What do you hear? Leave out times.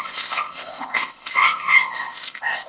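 Plastic wrapper being ripped open by hand, crinkling and rustling with many small clicks, mixed with several short high whines that rise and fall in pitch.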